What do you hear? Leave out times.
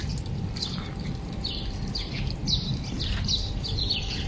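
Small birds chirping in many short, quick, falling notes.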